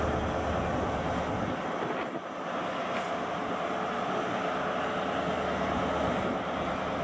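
Class 43 HST diesel power car moving away. Its low engine drone drops away about one and a half seconds in, leaving a steady rumble of the train running on the rails.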